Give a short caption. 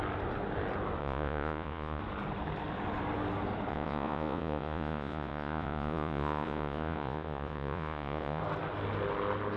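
Military aircraft engines running steadily: a loud, unbroken drone with several steady engine tones under a roar of turbine and air noise.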